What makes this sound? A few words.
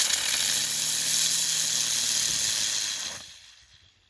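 firework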